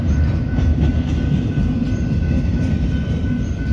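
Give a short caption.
Steady rumble of a Union Pacific coal train.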